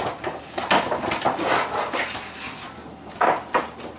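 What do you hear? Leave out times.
Cardboard box packaging being handled as a hiking stick is pulled out of it: irregular scrapes, rustles and knocks.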